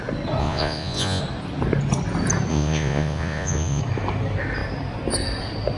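Futsal ball being kicked and trapped on a tiled sports court: sharp knocks of foot on ball and ball on floor, with sneakers squeaking in short high chirps several times over a low hum.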